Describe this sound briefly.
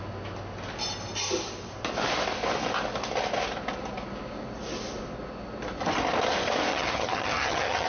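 A plastic bag of dry jasmine rice crinkling while rice is scooped out with a small measuring cup and poured into a rice cooker's inner pot, in several irregular rustling, pattering bursts.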